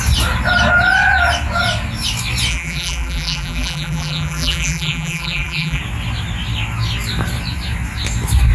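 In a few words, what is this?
birds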